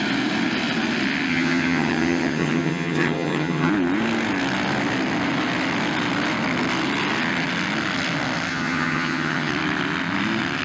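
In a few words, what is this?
motocross bike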